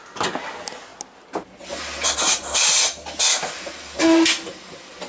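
Several loud bursts of compressed air hissing from a standing railcar's air system, the kind of release heard from the brakes before moving off. A few clicks come before them, and the last burst, about three and a half seconds in, carries a brief tone.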